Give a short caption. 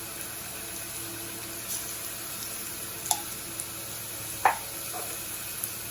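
Minced garlic sizzling in hot oil in a ceramic frying pan as it is sautéed.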